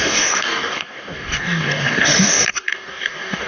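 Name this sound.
scuba regulator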